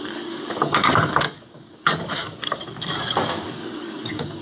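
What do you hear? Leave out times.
Scattered metallic clinks and knocks from hand work on snowmobile rear-suspension parts: a coil-spring shock, bolts and washers being handled and fitted into the skid frame.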